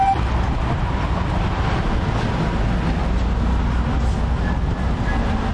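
Steady low rumble of road traffic. A two-tone emergency-vehicle siren alternating between two pitches cuts off about half a second in.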